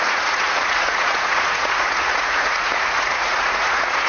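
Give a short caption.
Large audience applauding, a steady, even clapping that keeps up without a break.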